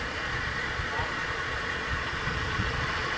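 Steady background hiss with a faint hum from an open microphone and sound system, with no one speaking into it.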